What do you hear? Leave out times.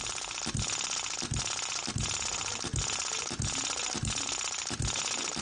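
Microcosm M96 2cc hit-and-miss model engine running slowly.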